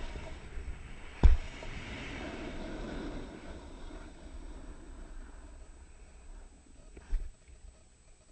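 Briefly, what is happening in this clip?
Snowboard sliding and scraping over snow, heard from a camera worn by the rider, with wind rumbling on the microphone.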